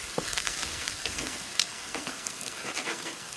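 Barbecue-sauced chicken thighs sizzling and crackling over the charcoal fire of a Weber kettle grill, with scattered small pops and one sharp click a little under two seconds in.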